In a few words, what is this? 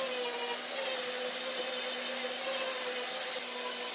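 router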